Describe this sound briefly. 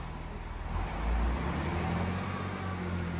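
Transport for Wales Class 158 diesel multiple unit pulling away from the platform.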